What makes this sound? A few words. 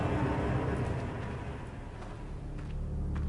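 hum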